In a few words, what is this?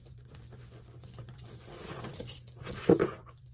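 jewelry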